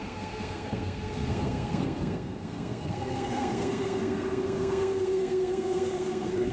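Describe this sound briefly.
S-Bahn class 420 electric multiple unit passing close on the line, its traction motor whine falling slowly and steadily in pitch over the rumble of its wheels on the rails.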